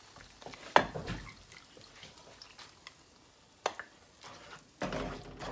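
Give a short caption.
A wooden spoon scraping ground coconut paste out of a steel mixer-grinder jar into a non-stick frying pan, with a few sharp knocks of spoon and jar.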